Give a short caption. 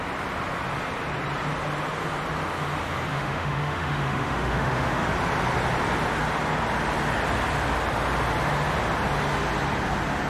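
Steady city street traffic ambience: a continuous rush of passing vehicles.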